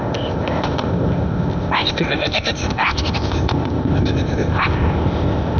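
Pygmy goats bleating briefly a few times, around the middle, among scattered sharp clicks and taps.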